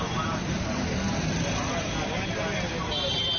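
Busy street traffic: engines of passing auto-rickshaws and motorbikes, with a crowd chattering in the background. A high, steady tone comes in suddenly near the end.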